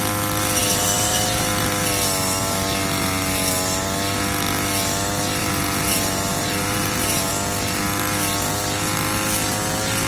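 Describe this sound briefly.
Petrol brush cutter engine running at working speed, its pitch wavering slightly as the cutter is swung through grass.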